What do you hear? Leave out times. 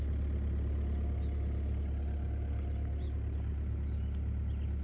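A 2006 Bobcat 331G mini excavator's diesel engine idling steadily.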